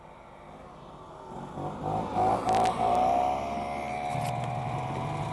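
Snowmobile engine accelerating. It is quiet at first, grows much louder about one and a half seconds in and then runs steadily, with its pitch rising again near the end.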